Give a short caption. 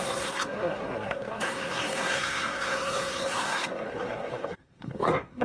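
Woodworking jointer running with a steady motor hum.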